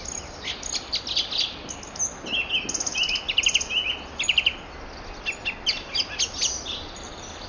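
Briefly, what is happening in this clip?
Small songbirds chirping and singing, many short high-pitched calls and quick trills overlapping, over a low steady background of outdoor noise.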